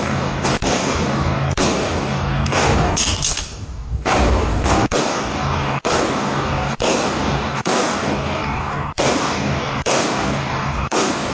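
Handgun shots fired at a steady pace of about one a second, over a dozen in all. Each is a sharp report with a short echoing tail off the walls of an indoor range.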